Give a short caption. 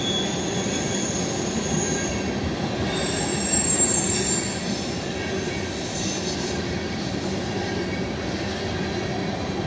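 Freight train cars rolling past close by: a steady rumble of wheels on rail.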